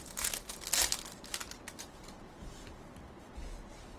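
Freshly opened foil pack of 2021-22 Panini Revolution basketball cards being handled: the wrapper crinkles and the cards slide and rustle in the hands. There are a few sharper rustles in the first two seconds, then softer handling.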